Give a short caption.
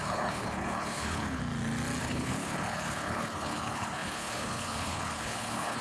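Mega mud buggy's engine revving hard through deep mud, its pitch rising and falling again and again as the throttle is worked.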